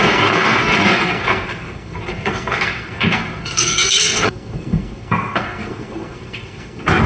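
Ice cubes clinking into a drinking glass at an open refrigerator, in a few bursts of clatter, then the refrigerator door thudding shut near the end.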